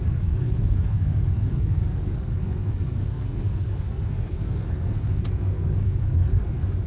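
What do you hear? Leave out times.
Steady low rumble of road noise inside a moving car's cabin, tyres running on a wet road, with a few faint ticks.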